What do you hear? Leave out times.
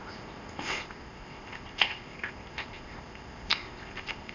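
A small spoon clicking against a ceramic bowl as it cuts into and scoops pieces of green melon, in a few sharp separate clicks with soft crunches of the fruit in between.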